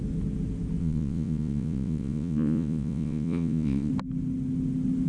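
A steady, loud, low machine hum from a running motor or engine, with a sharp click about four seconds in.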